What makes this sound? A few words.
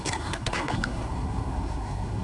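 ambient noise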